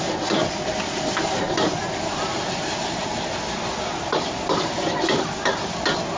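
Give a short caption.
Metal ladle and spatula repeatedly striking and scraping a large iron wok during stir-frying, over oil sizzling.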